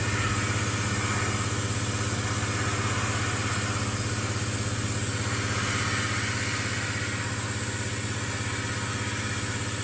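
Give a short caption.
Air sandblaster gun with a boron carbide nozzle blasting metal parts inside a blast cabinet: a loud, steady hiss of compressed air and abrasive.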